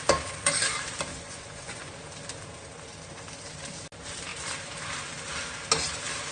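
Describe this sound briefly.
Baby spinach sizzling in hot oil in a wok as a metal spatula stirs and tosses it, with a few sharp clanks of the spatula against the wok.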